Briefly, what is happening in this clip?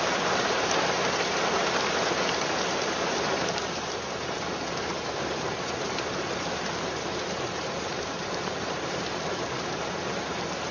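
Heavy rain falling on sandy desert ground, a dense steady hiss.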